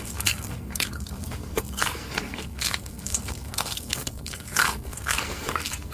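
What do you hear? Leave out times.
Close-miked biting and chewing of crispy breaded fried chicken wings coated in cheese sauce: dense crunching and crackling of the breading.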